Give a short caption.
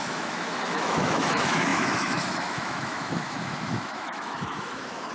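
Cars driving past one after another on a wet road, each one's tyre hiss and engine swelling up and fading away, about six passes in all.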